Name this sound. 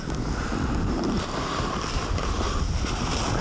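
skiing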